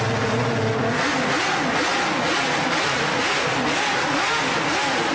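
Motorcycle engine running at a steady pitch, then from about half a second in revved up and down over and over.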